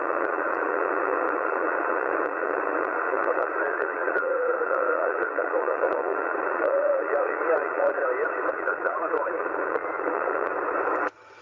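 Hiss from a 27 MHz CB transceiver receiving in upper sideband, with a faint, barely intelligible voice of a weak station under the noise. The hiss cuts off suddenly near the end as the set is switched to transmit.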